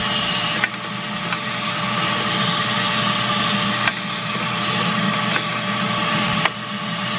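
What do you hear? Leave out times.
Vacuum cleaner running steadily, sucking lint out of a sewing machine's bobbin and hook area through a mini vac attachment's flat nozzle. The sound shifts a little now and then.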